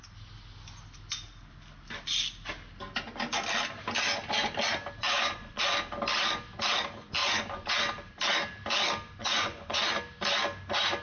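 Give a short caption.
Hand ratchet wrench run back and forth to drive bolts home.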